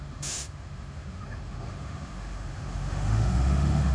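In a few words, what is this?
lifted SUV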